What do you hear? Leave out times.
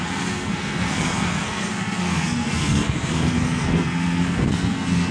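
Claas Jaguar 820 forage harvester at work, its engine running under load with a steady drone while chopped grass rushes out through the spout into the trailer. The engine of the tractor pulling the trailer alongside runs with it.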